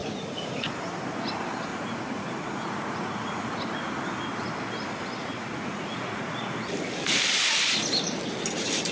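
Steady outdoor campsite ambience with faint, scattered bird chirps. About seven seconds in comes a loud rustling scrape lasting under a second, then a few light clicks as things are handled.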